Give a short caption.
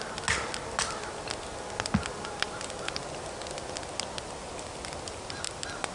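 Small campfire crackling with scattered sharp pops.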